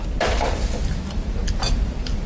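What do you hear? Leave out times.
Irregular clicks and light knocks of kitchen utensils against dishes or cookware.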